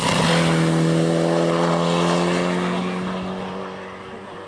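Mitsubishi Lancer Evolution rally car's turbocharged four-cylinder engine passing close by and pulling away. Its steady note is loudest about a second in and fades over the next few seconds.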